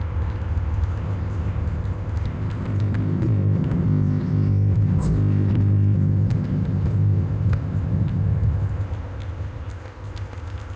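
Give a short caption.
Six-week-old shepherd puppies chewing and biting on a whole raw fish, with scattered small clicks and crunches.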